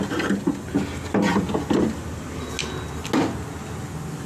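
Rusted wiper linkage rods of a Maruti WagonR knocking and scraping against the metal cowl panel as they are worked out of it by hand. There are a few sharp clicks and clanks, the loudest about three seconds in.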